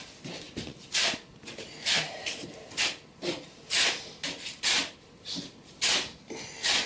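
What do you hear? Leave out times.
Metal trowel scraping and clicking as mortar is spread into a wall corner seam.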